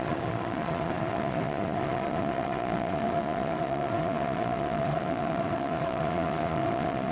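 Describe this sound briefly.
Engine of a World War II DUKW amphibious 'duck' boat, its original gasoline engine, running steadily under way on the water.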